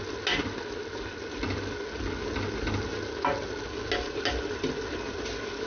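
Sliced onions frying gently in oil in a stainless steel pot, a steady soft sizzle as they soften. A wooden spoon stirs them and knocks sharply against the pot a few times.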